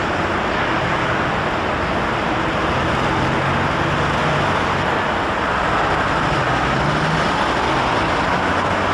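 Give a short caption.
An orange Peter Witt-style tramcar running on street track in traffic.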